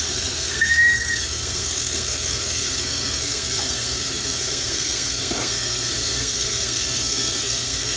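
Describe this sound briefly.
Lampworking bench torch burning with a steady hiss.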